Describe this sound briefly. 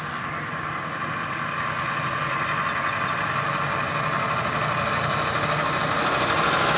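Diesel locomotives pulling a freight train of loaded gondola cars past.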